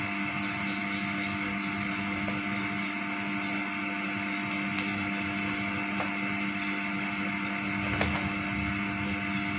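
Steady low electrical hum made of several fixed tones, with a few faint clicks, the clearest about eight seconds in.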